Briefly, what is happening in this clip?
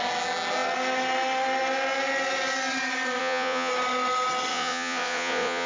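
Several pocket-bike (minibike) racing engines running together, high-pitched and continuous. Their pitches rise and fall as the riders throttle up on the straights and roll off into the corners.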